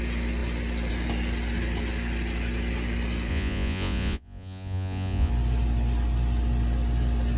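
Small electric motor of a Walt Disney World toy monorail train whirring steadily as it runs along its elevated track. The sound breaks off abruptly for a moment about four seconds in, then comes back at the same level.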